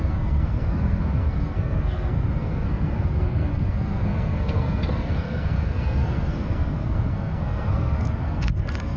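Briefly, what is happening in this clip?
Steady rush of wind and road noise from riding a bicycle.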